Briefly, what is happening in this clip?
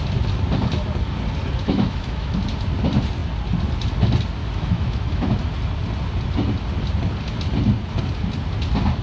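Nankai electric commuter train running at speed, heard from inside the front car behind the driver's cab: a steady low rumble with frequent clicks of the wheels going over rail joints.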